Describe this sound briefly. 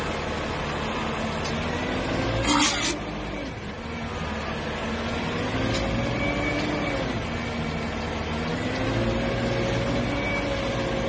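Outdoor cattle feedlot ambience recorded on a phone.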